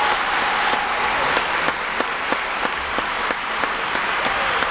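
Audience applauding steadily, with some individual claps standing out.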